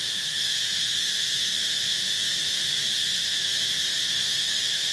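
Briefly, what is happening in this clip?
A steady, unbroken high-pitched insect chorus droning without pause.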